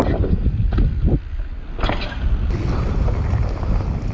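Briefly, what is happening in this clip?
Wind buffeting the microphone of a camera worn by a mountain biker riding a dirt-jump trail, with the tyres rolling on packed dirt. There are a few short, louder rushes.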